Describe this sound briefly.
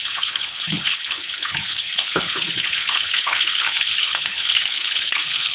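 Pieces of fish frying in hot oil in a pan: a steady sizzle with fine crackling and the odd soft pop.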